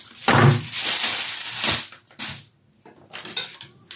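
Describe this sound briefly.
Hair-colouring tools being handled.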